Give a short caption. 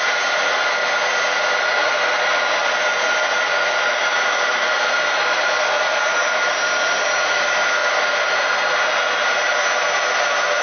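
Handheld craft heat tool running steadily, blowing hot air with a steady whir and hum of several tones.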